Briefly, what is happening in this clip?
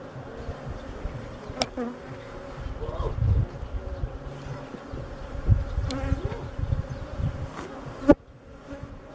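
Honeybees buzzing around an open hive, a steady hum, with occasional knocks and rustles as cloth covers are laid over the frames.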